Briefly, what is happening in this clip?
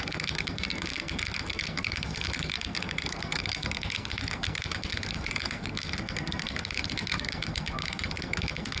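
Continuous rapid typing on a Qwertykeys QK80 mechanical keyboard. It is built with a POM plate and case foam, stock Akko CS Wine White tactile switches and PBT cherry-profile keycaps, giving a dense run of keystroke clacks. With the case foam fitted, the metallic ping from the case is toned down.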